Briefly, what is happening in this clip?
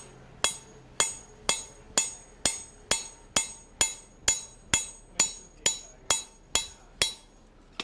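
Hand hammer striking a handled punch driven into a red-hot mild steel bar on the anvil, punching the eye hole of a monkey tool. Each blow is a sharp metallic strike with a brief high ring; a few single blows come first.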